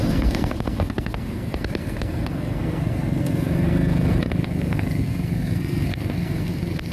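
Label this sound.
engine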